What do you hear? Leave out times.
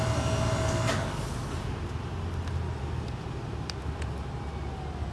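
Inside a city bus: engine and road rumble with a steady high-pitched whine over it, one of the bus's weird noises.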